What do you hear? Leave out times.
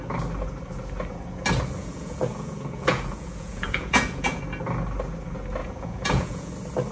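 Motor-driven platen letterpress running through its print cycle.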